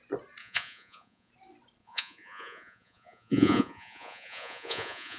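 A man lets out one short burp about three and a half seconds in, just after a swig of beer from a can. A few sharp clicks come before it.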